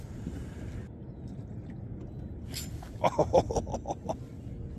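Steady low rumble of wind and water on an open boat. A little past three seconds in comes a short, loud run of five or six quick voice-like bursts, lasting about a second.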